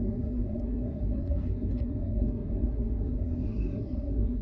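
Airliner's jet engines and cabin air heard from inside the cabin as the plane moves on the ground: a steady hum of fixed pitch over a heavy low rumble. A faint short voice-like sound comes in just before the end.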